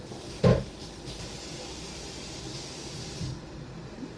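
A sharp knock, then a steady hiss lasting about three seconds that cuts off suddenly.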